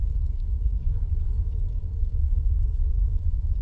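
Water running from a tap into a bathroom sink, over a steady deep low rumble.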